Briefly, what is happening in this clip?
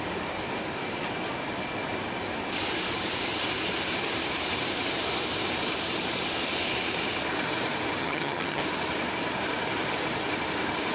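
Steam locomotive during shunting, its steam hissing steadily and loud.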